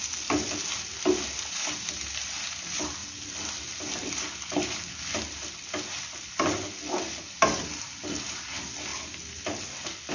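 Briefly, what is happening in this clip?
Wooden spatula stirring and scraping shredded chicken through spiced oil in a frying pan, with irregular scrapes and taps over a steady sizzle as the chicken fries in the masala.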